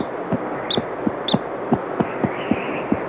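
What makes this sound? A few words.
hooves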